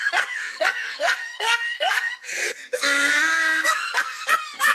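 A person laughing hard in quick repeated bursts, with a longer held cry about three seconds in.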